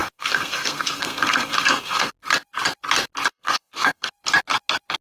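Utensil stirring a little yeast, sugar and lukewarm water in a small bowl, tapping and scraping against the bowl in quick strokes, about four a second.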